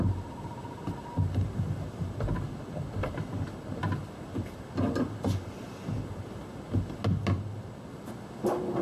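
Scattered clicks, knocks and rattles of hands and a screwdriver working on plastic intake parts in a car's engine bay, with one sharp click about seven seconds in.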